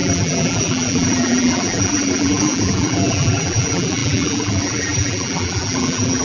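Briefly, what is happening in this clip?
Steady din of CNC machine tools running in a machine shop, with a constant high whine.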